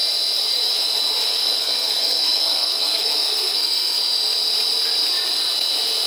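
3D snack pellet production line running steadily: the forming rollers, chain drives and cutter of the dough-sheet line turning, with a continuous high whine over the machine noise.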